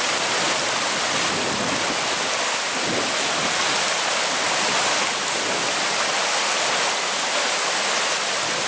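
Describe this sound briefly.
Floodwater from a burst water main rushing across flooded ground, a loud, steady, even rush of water.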